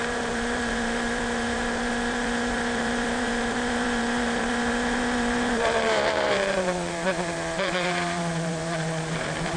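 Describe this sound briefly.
Formula Renault 2.0 single-seater's two-litre four-cylinder engine, heard onboard at high revs under full throttle as a steady tone.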